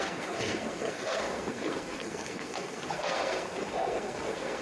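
Goats pulling and chewing dry hay at a feeding rail: irregular rustling and crunching of hay, louder about three seconds in.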